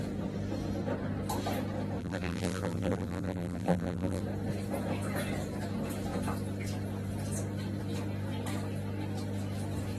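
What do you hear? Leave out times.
Kitchen tap running as cut leeks are rinsed under it, faint and steady, with a few small knocks. A steady low hum sits underneath.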